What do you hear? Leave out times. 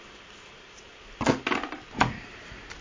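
Flesh and Blood trading cards and their booster pack being handled by hand.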